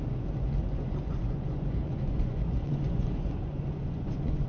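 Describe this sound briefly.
A car driving along a city road at about 50 km/h, heard from inside its cabin: a steady low rumble of engine and tyre noise.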